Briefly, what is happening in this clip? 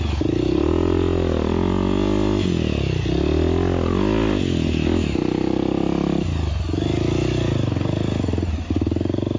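Honda CRF 250F dirt bike's single-cylinder four-stroke engine revving up and down as it is worked over rocks, with occasional knocks and clatter.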